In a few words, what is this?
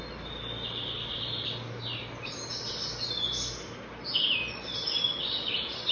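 bird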